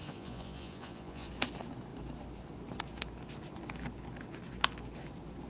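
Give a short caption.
Origami paper being folded and pressed flat by hand on a wooden tabletop: scattered soft rustles and small clicks.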